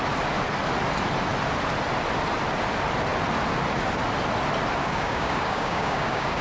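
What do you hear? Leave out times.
Steady rushing of flowing creek water, an even wash of noise that holds at one level throughout.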